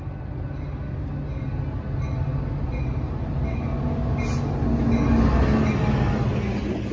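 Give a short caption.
Metra diesel push-pull commuter train passing close by, its bilevel coaches' wheels running on the rails.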